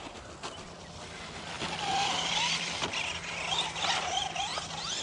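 Remote-control rally car driving over grass with a steady motor hum. Twice its motor whine rises and falls in pitch as it speeds up and slows.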